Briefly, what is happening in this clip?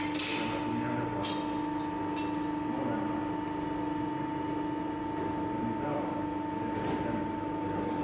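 Hydraulic press brake running with a steady hum, broken now and then by sharp knocks and clanks as sheet steel is handled and bent in it.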